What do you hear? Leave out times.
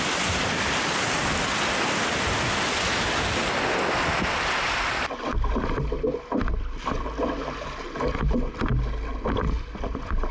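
Fast river water rushing and churning around a kayak running rapids, with wind buffeting the microphone and many short slaps of water against the hull and paddle.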